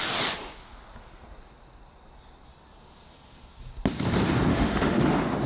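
Firework rocket launching with a short whoosh that falls in pitch, then a single sharp bang about four seconds in as it bursts, followed by a couple of seconds of crackling as the stars fall.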